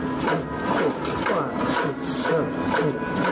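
Cybex weight-stack machine worked in rapid repetitions, about two strokes a second: each lift and drop of the stack gives a rubbing, rasping stroke that slides in pitch, with a light knock at each turn.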